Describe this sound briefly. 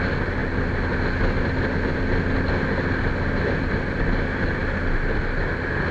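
Kawasaki Z1000's inline-four engine running steadily at a cruise, a low drone with wind rushing over the microphone.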